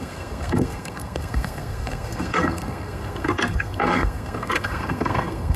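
Wooden hive frames and a metal hive tool knocking and scraping in a beehive box, five or so short knocks over a few seconds, over a low wind rumble.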